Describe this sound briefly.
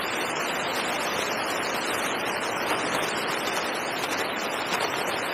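Steady, even hiss like static, with no distinct sounds standing out.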